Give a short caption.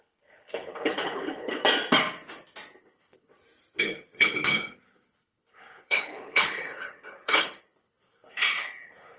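Iron weight plates clanking and clinking against each other and the steel barbell as they are loaded for a set: a string of separate metallic clanks, some in quick clusters, with a brief ringing after several of them.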